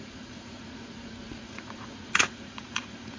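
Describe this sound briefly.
A few scattered light clicks and taps from folded paper and a coin being handled on a cutting mat.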